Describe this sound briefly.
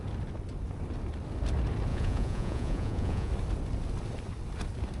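Gale-force wind shaking a Coleman Touring Dome LX dome tent, its fly sheet flapping with a few sharp snaps, over a heavy wind rumble on the microphone.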